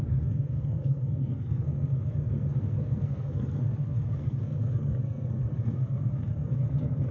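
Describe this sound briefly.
Battery-electric 7¼-inch gauge locomotive running along its track: a steady, heavy rumble of the wheels on the rails and the drive, with small scattered clicks.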